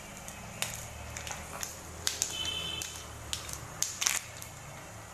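Mustard and fenugreek seeds frying in hot sesame oil in a kadai, with scattered sharp pops and crackles as the mustard seeds begin to splutter.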